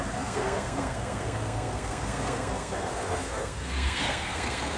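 Garden hose spraying water onto a car's painted body panels, a steady hiss of spray that shifts in tone about four seconds in.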